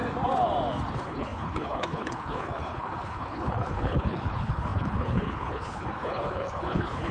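Hoofbeats of a horse cantering on sand arena footing: dull thuds that cluster about halfway through. Indistinct voices of people talking nearby run underneath.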